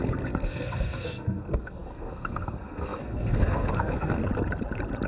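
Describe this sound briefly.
Scuba breathing heard underwater.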